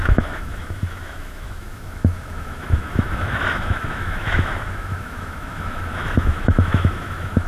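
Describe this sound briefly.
Snowboard sliding over a groomed, bumpy snow piste, heard from a camera on the rider: a steady scraping hiss with irregular knocks and thumps as the board chatters over the uneven snow.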